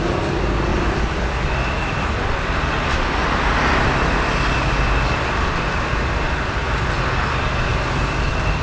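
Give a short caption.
Busy street-market ambience.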